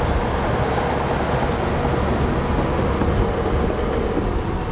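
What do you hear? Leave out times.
Dump truck's diesel engine running steadily while its tipper bed is raised to dump a load of soil.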